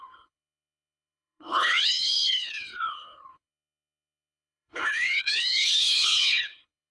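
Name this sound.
cat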